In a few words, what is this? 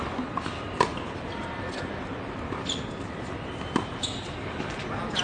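tennis ball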